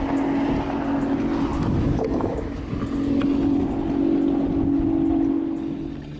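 A boat motor running steadily, louder around the middle and dropping to a quieter, lower hum near the end, with a couple of sharp clicks partway through.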